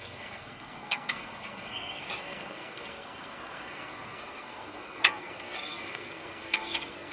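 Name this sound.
metal utensils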